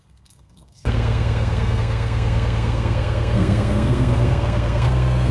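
Cessna 182's piston engine and propeller running with a steady drone, heard from inside the cabin. It cuts in suddenly about half a second in, after a quiet start.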